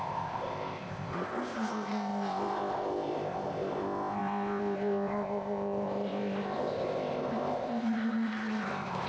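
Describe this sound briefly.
Historic racing cars' engines running hard past a circuit corner, one after another, their pitch climbing and dropping with gear changes and throttle.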